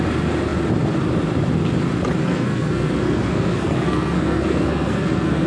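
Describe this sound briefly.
Small motorcycle engines running steadily in a moving convoy, a continuous engine hum mixed with road noise.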